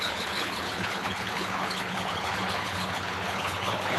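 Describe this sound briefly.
Model trains running on the layout: a steady clatter of wheels on track over a low motor hum.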